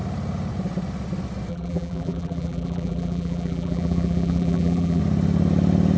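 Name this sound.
motorcycle engine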